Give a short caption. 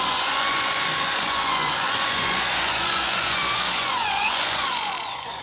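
Corded electric drill boring into the joints between squared timber logs, in two long runs whose motor whine sags and recovers as the bit bites into the wood.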